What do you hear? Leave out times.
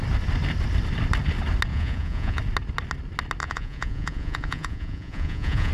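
Motorcycle riding at road speed: the engine note rises and falls with the throttle under heavy wind rumble on the microphone, with frequent small clicks and rattles.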